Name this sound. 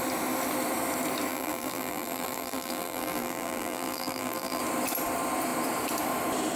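fume extractor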